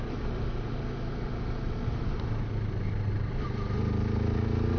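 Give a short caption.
Kawasaki Ninja 400's 399 cc parallel-twin engine pulling under way.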